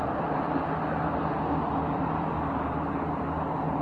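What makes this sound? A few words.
jet airliner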